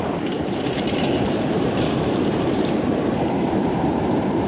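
Mountain river rushing steadily, an even wash of water noise, with a few faint clicks over it.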